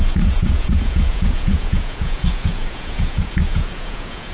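Rhythmic scrubbing strokes on a motorbike's exhaust header pipe, heard as low thumps about four a second that weaken and stop a little before the end.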